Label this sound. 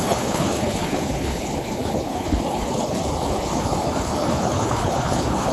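ocean waves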